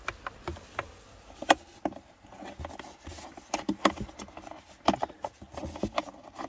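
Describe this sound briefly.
Irregular plastic clicks and knocks as a glove box twist-lock pin is pushed in and twisted into place on a car's dashboard.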